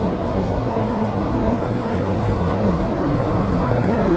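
Steady noise of ocean surf breaking and washing, with wind rumbling on the microphone.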